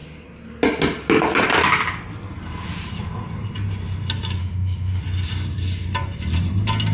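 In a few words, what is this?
kitchenware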